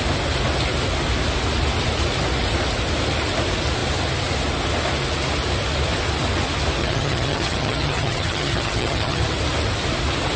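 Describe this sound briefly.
Heavy rain falling steadily on a porch roof: a dense, even hiss with no let-up.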